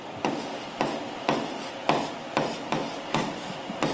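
A pen stylus writing by hand on the glass of an interactive touchscreen board: a row of short scratchy strokes, about two a second, as a word is written out.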